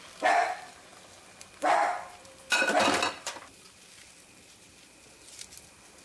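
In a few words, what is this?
dog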